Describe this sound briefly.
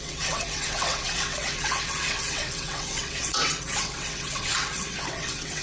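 Metal spoon stirring apple molasses and water in a stainless steel pot: the liquid swishing and sloshing.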